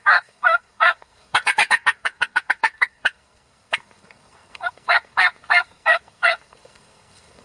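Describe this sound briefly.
Wild turkey tom gobbling.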